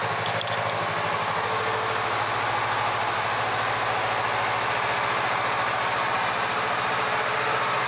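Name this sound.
motorcycle engine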